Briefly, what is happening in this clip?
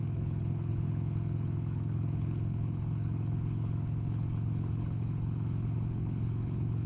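1996 Harley-Davidson XLH883 Sportster's air-cooled V-twin engine running steadily at cruising speed.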